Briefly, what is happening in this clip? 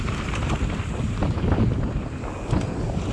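Downhill mountain bike descending a rough race course at speed: wind buffets the microphone, and the bike's tyres, chain and frame rattle and knock over the bumps in many quick clicks.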